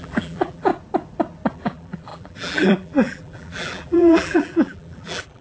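Someone laughing in a quick run of short, falling ha-ha bursts, about four a second, followed by a few louder laughing and vocal sounds that die away about five seconds in.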